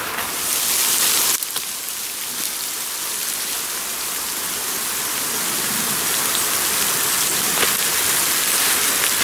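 Steady rain falling, an even hiss with scattered louder drops. It cuts off suddenly near the end.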